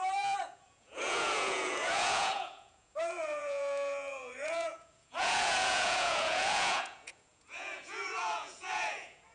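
A platoon of Navy sailors in formation doing a call and response: a single voice sings out a long, drawn-out shouted call and the whole group shouts back in unison, twice. Near the end come a few shorter shouted calls.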